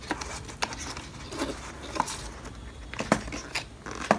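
Small cardboard retail box being handled and opened by hand: scattered light scrapes, taps and rustles of paperboard at irregular moments.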